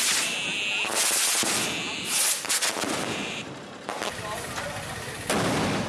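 Firecrackers going off in the street: a run of sharp bangs at uneven intervals, several in quick succession around the middle.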